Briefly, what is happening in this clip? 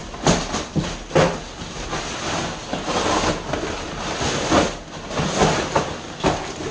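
Plastic wrapping rustling and crinkling as a packaged sofa section is unwrapped, with repeated sharp knocks and thumps from handling the furniture and its cardboard packing.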